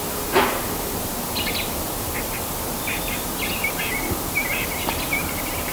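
Outdoor ambience: a steady background hiss with scattered short, high bird chirps and calls, and one brief louder sound just after the start.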